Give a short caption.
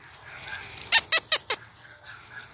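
Dog barking.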